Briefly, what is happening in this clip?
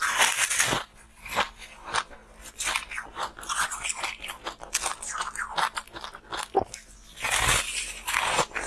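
Close-up crunching of a large slab of bubbly, rainbow-coloured ice being bitten and chewed, with dense crackling snaps that keep going throughout and a few louder bites.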